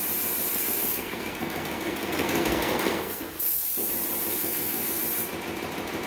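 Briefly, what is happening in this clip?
Airless paint sprayer running steadily.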